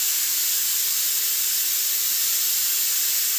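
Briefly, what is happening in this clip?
CNC plasma torch cutting steel plate into slats: a loud, steady hiss from the plasma arc and its air jet.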